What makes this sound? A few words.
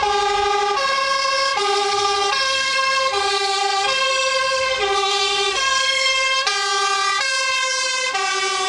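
fire engine siren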